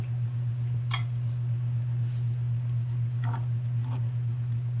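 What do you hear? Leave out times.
A steady low hum, with a few light clicks and taps as a spoon stirs a pot of simmering beef broth.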